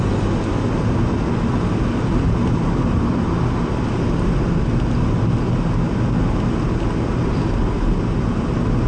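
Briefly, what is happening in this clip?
Steady car engine and tyre noise heard from inside the cabin while driving.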